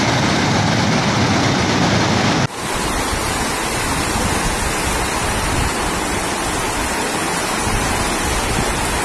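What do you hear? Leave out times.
Fast-flowing floodwater rushing in a torrent down a street, a steady, loud rush.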